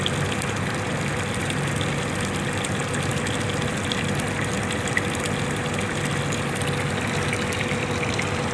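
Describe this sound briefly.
Water running steadily into a small fish pond from a pipe, a constant rush with a steady hum beneath it.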